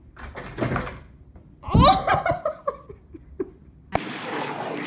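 A person laughing: a short breathy laugh about half a second in, then a louder laugh about two seconds in, followed by a few light clicks. Just past four seconds it cuts suddenly to a steady hiss.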